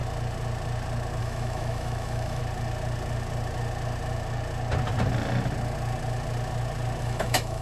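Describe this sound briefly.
Spin-dryer motor of a compact twin-tub portable washing machine running with a steady hum.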